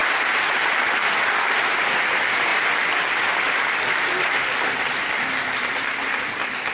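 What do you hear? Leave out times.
Audience applauding.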